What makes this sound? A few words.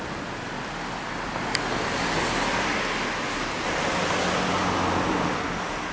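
traffic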